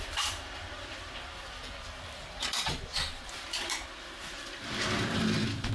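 Scattered sharp clicks and knocks of household handling in a small tiled room, with a low rumbling shuffle near the end as a door is opened.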